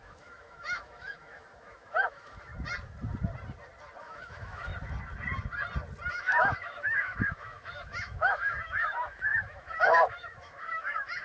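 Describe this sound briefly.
Snow geese calling.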